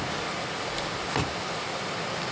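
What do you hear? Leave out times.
A cleaver chopping carrot and green bell pepper on a wooden cutting board.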